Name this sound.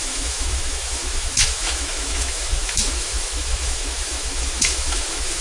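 computer mouse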